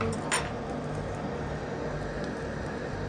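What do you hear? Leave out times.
Metal chopsticks clicking lightly against dishes and the grill over a steady hum from the tabletop grill's exhaust hood.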